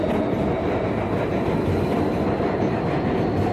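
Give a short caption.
An R160B Siemens subway train's traction motors whine as it accelerates out of the station.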